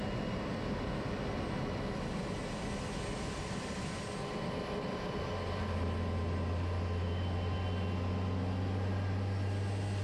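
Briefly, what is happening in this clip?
UH-60L Black Hawk helicopter's twin turboshaft engines and rotor system running on the ground, heard inside the cabin as a loud, steady roar with turbine whine.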